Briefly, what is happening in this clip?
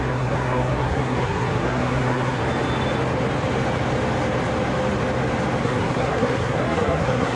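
Garlic bulb breaking machine running steadily, loud and continuous, with a steady low hum under a dense clattering noise as bulbs are broken into cloves.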